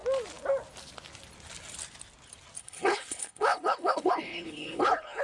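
Dogs at play barking and yipping: a few sharp barks about three seconds in, a thin whine just after, and the loudest bark about five seconds in.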